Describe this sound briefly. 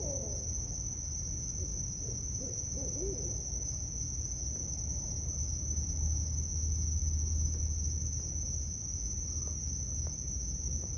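Barred owls hooting, with faint, wavering bursts of calls.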